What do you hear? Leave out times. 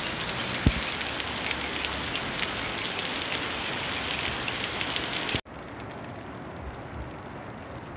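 Heavy rain pouring down onto a wet street and pavement, a dense steady hiss and patter.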